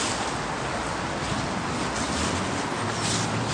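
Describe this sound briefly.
Dogs moving about in woodland: irregular rustling and footfalls over a steady outdoor background hiss.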